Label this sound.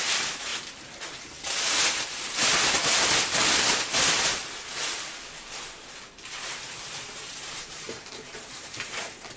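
plastic rustling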